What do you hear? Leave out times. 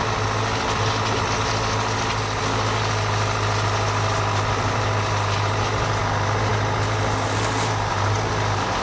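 Dacia Duster's engine running steadily as the car crawls along a muddy, rutted dirt lane, with a low even drone and road noise.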